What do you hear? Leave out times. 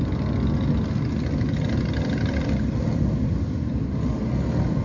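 Low, steady rumble of many motorcycle and trike engines as a slow column rides past.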